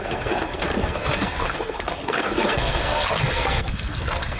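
Water lapping and trickling against the boat's hull, with wind rumbling on the microphone and small clicks and rustles from handling bait and tackle. The wind rumble grows stronger about halfway through.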